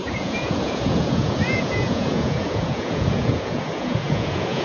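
Sea surf breaking and washing up on a sandy beach: a steady wash of noise, with wind on the microphone.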